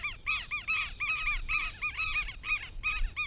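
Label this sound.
bird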